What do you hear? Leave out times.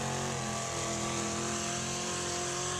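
Lifted 4x4 pickup truck's engine revving up hard as it launches.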